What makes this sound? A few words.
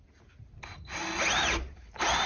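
cordless drill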